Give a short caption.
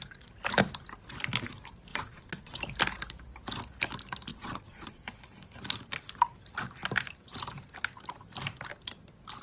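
Hands pressing and kneading glossy clear slime in a plastic tub.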